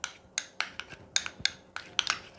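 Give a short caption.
Metal spoon clinking and scraping against a small clear bowl while stirring a thick paste of toothpaste and petroleum jelly.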